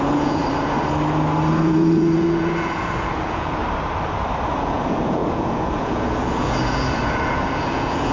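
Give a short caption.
BMW F80 M3's twin-turbo inline-six running through its M Performance titanium exhaust on the move, under heavy wind and road noise.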